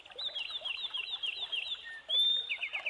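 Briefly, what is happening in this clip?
A small songbird singing two long songs, each a chain of different rapid trills and quickly repeated notes.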